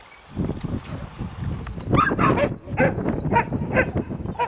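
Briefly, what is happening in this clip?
Search-and-rescue dog barking repeatedly at a hidden person: the trained bark indication that tells the handler it has found the casualty.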